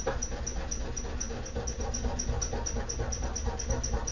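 Steel wool scrubbed quickly back and forth over a painted metal tool box, about five or six scratchy strokes a second, rubbing the old paint off down to bare wear.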